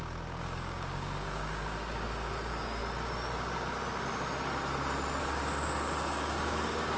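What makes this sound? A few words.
turbo diesel engine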